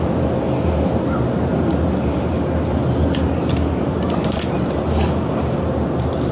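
Photocards and a clear plastic sleeve being handled: a sharp click a little past halfway, then a brief crinkle about a second later, over a steady background hum.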